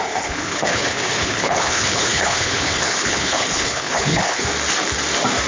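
Fried rice with diced carrot, corn, peas and raisins sizzling in a non-stick frying pan, stirred and turned with a wooden spatula. A steady sizzle with the occasional scrape of the spatula.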